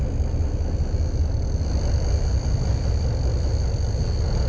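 Boat engine running steadily with a low rumble while the boat is under way.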